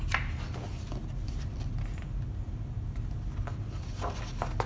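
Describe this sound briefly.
Pages of a thick printed book being turned by hand.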